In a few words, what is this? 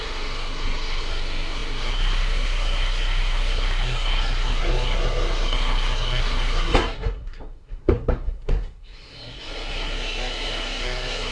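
cordless drill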